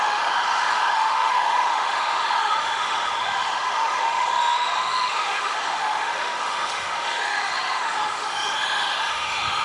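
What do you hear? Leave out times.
Large concert crowd cheering and chanting steadily, with scattered whoops rising out of the din.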